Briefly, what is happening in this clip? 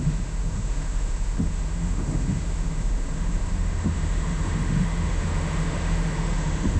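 Car engine idling, a steady low hum heard from inside the cabin, while a diesel multiple-unit train passes close by.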